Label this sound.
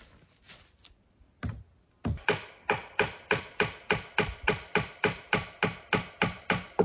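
wood strikes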